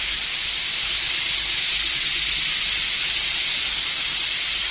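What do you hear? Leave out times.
Stuart S50 single-cylinder horizontal mill engine running fast, with a loud steady hiss of exhaust and no distinct beat.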